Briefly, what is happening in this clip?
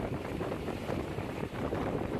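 Wind buffeting the microphone aboard a small boat under way, a steady rough rushing with the wash of water beneath it.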